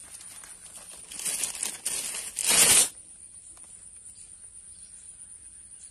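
Rustling and scraping of cloth and hands against a chest-mounted camera's microphone. It builds over a second or two to a loud scrape that cuts off suddenly about two and a half seconds in.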